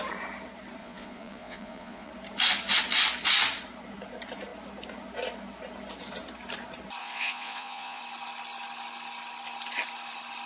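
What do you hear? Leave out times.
Handling noise from a silicone intercooler hose and its metal band clamps being worked onto the pipe.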